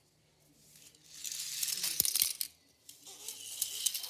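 Die-cast toy cars rolling and being set down on a tiled floor, small wheels rattling and the metal bodies clicking against the tiles and each other. It starts about one and a half seconds in, pauses briefly, and resumes near the end.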